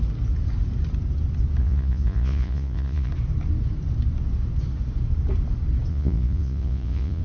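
Steady low rumble of room noise picked up by a handheld recorder, with a few faint knocks scattered through it.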